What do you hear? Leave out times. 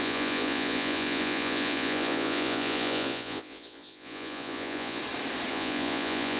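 Drill press running steadily while its bit bores a series of holes into a wooden block.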